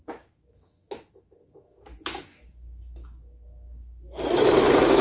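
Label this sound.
sewing machine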